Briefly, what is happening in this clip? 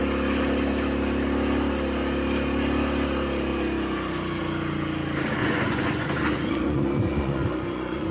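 Motorcycle engine running steadily while riding along.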